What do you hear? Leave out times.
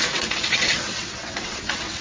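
Fast-food paper wrapper and cardboard carton being handled.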